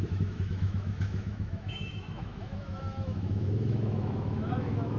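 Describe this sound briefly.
Night street ambience: motorcycle and car engines running and passing, with people's voices in the background.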